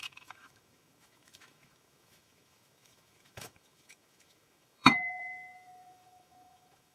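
An aluminium plate is set down on the bottom of a plastic bucket with a sharp metallic clank. It rings with a clear tone that fades over about two seconds. Earlier there is a brief scratchy rustle and a small click.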